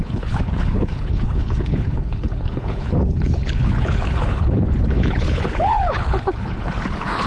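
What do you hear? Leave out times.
Wind buffeting the microphone in a heavy, uneven rumble, over lake water lapping and splashing.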